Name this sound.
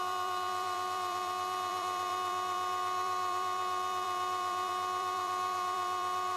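vacuum pump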